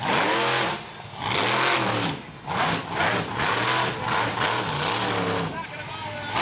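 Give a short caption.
Michigan Ice Monster monster truck's engine revving hard over and over.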